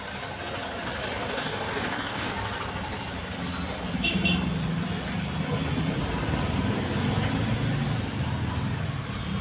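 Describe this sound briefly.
Road traffic noise.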